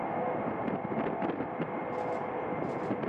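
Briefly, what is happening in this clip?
Boeing 747-400 freighter's four turbofan engines at takeoff thrust during the takeoff roll and rotation: a loud rushing roar with a steady high whine.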